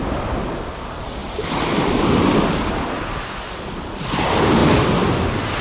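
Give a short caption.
Small waves breaking and washing up a shingle beach.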